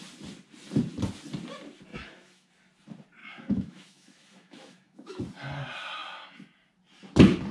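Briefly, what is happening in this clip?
A body thudding and scuffing on foam floor mats in irregular bursts during solo ground-escape grappling drills.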